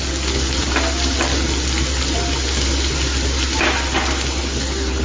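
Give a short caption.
Chopped red onions sizzling in hot oil in a nonstick frying pan, a steady crackling hiss that starts as they go in, with a few sharp knocks of a spatula stirring them against the pan.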